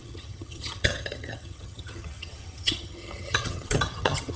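Metal fork and spoon clinking and scraping against a ceramic bowl of bakso and noodles: a few separate clinks, then a busier run of clinks in the last second or so.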